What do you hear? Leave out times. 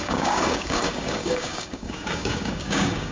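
Camping gear being handled: rustling at a fabric gear bag and scattered knocks and clinks of metal cookware and stove parts.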